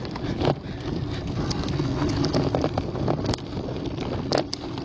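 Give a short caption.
Mountain bike ridden over a loose, rocky dirt trail: tyres crunching on gravel, with frequent sharp clicks and rattles from the bike and stones, and wind on the microphone.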